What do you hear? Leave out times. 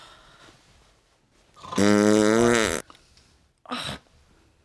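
Loud, exaggerated snoring.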